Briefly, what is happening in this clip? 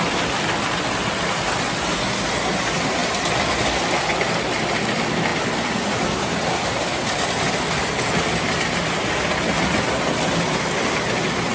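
Toy electric trains running on three-rail track: a steady whir and rumble of motors and wheels on the rails.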